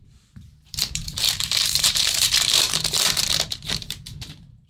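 Plastic trading-card pack wrapper being torn open and crinkled, a dense crackle that starts about a second in and runs for nearly four seconds before tailing off in a few last crinkles.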